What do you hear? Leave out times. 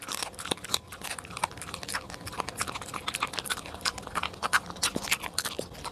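A corgi chewing and crunching food from a plate, in a dense, unbroken run of bites and crunches.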